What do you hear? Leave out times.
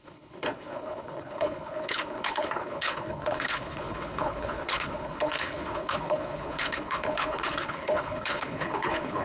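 Many small plastic balls rolling down plastic rain-gutter chutes and around a plastic spiral track, a steady rolling rumble full of quick clicks and knocks as the balls hit each other and the track.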